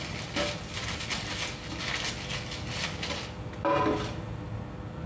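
Soft rustling and light scraping as a plastic-gloved hand rubs cooking oil inside a stainless steel cake pan, then a single clang with brief metallic ringing about three and a half seconds in as the pan is set down on the countertop.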